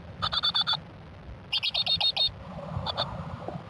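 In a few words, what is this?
bird chick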